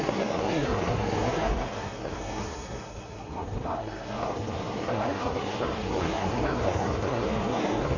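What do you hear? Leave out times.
Wind buffeting the microphone over the steady wash of surf.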